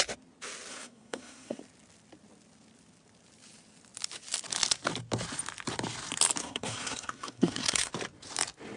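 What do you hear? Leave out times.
Hands squeezing and stretching crunchy foam-bead slime (floam).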